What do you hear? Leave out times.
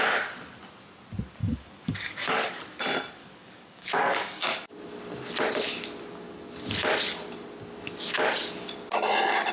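A chef's knife cutting cucumber and bell pepper on cutting boards: irregular knocks of the blade against the board, with short scrapes and the handling of the vegetables.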